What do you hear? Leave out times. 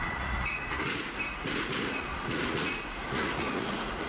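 Metra diesel commuter train passing close by, wheels clicking over rail joints with its locomotive running at the rear.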